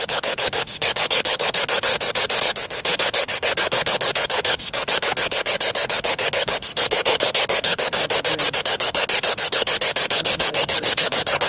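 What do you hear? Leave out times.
Handheld radio-sweep spirit box hissing with static, chopped into rapid pulses as it scans through stations.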